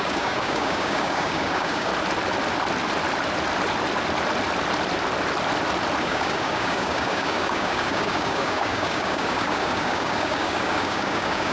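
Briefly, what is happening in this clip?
Small rocky woodland brook running over stones in little cascades.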